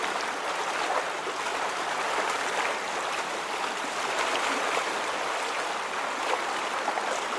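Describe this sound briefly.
Rippling water, a steady lapping and trickling with many small irregular splashes.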